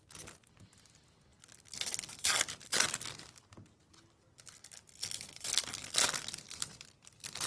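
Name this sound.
card pack wrapper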